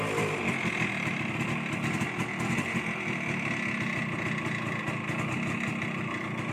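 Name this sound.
motorcycle engine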